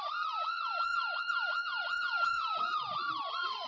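Emergency vehicle siren in a fast yelp, about four rising-and-falling sweeps a second, over a steadier siren tone that drifts lower over the last couple of seconds.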